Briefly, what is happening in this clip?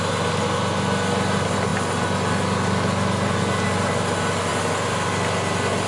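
Diesel engine of a Kubota DC70 combine harvester running steadily as the tracked machine works through the mud.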